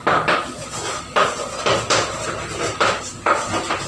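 Chalk writing on a blackboard: a series of short scratching strokes as a phrase is written out.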